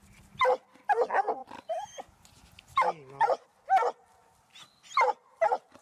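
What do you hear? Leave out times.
Black and tan coonhound pup barking up a tree: short choppy barks in quick succession.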